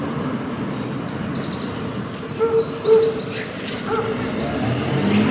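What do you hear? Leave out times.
Common starling singing.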